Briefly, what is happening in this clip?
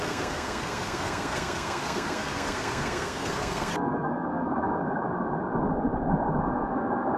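Shallow mountain stream running and gurgling over rocks, with a few sharp knocks and splashes.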